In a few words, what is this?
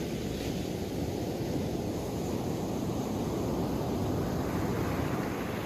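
ocean surf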